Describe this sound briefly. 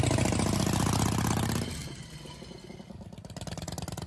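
1950 Harley-Davidson FL Panhead's 1200 cc V-twin idling with an even, pulsing beat.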